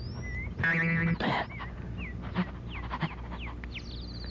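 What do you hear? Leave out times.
Bird-like whistled chirps and gliding, wavering whistles repeating throughout.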